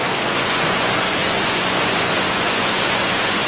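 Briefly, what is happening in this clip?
Modified pulling tractor powered by an aircraft radial engine.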